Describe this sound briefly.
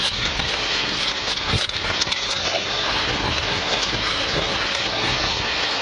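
Wind rushing over the microphone and water along the hull of a T-10 racing sailboat under way: a steady, loud rush of noise with uneven low rumbling from gusts on the microphone.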